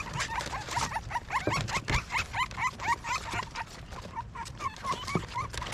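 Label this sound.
puppy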